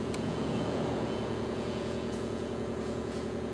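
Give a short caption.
A steady machine hum, even throughout, with a few faint ticks.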